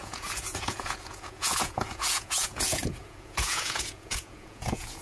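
Clear plastic packaging sleeve crinkling and rustling in the hands as a set of metal cutting dies is slid out of it, in irregular bursts, the loudest about one and a half seconds in.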